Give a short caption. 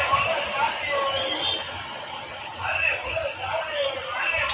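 A person's voice talking.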